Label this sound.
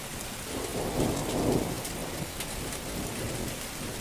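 thunderstorm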